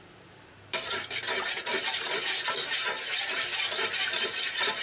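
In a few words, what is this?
stirring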